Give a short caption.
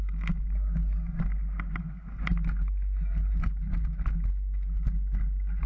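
Mountain bike ridden fast down rough dirt singletrack: a steady rumble of wind on the camera microphone, with constant rattling and clattering from the bike and tyres over roots and rocks.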